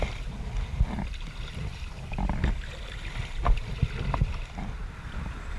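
Kayak paddling: paddle blades splashing through the water with irregular knocks, about one a second, over a steady low rumble.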